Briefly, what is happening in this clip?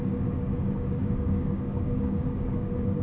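Combine harvester running steadily while cutting beans, heard from inside the cab: an even machine drone with a constant hum.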